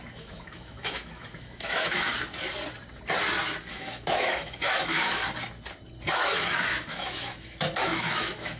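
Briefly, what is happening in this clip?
Metal spoon stirring and scraping around a large aluminium pot of onions, tomato and seasoning in oil.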